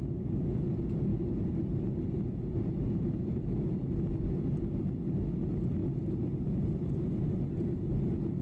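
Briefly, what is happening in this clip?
Steady cabin noise of a jet airliner in flight, heard from a window seat over the wing: an even, loud, low rumble of engines and airflow with no change.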